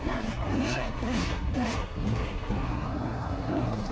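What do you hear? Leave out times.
Dirt bike engine heard on board, revving up and down with constant throttle changes as it rides a trail, over rushing wind noise.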